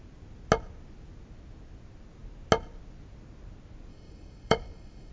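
Wooden drumstick striking a practice pad in slow single full strokes: three sharp taps about two seconds apart, each with a brief ringing tone. Each time the stick is dropped from fully raised and left to rebound freely off the pad.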